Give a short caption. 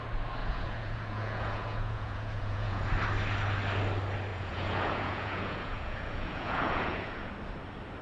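A twin-engine jet airliner climbing away after takeoff.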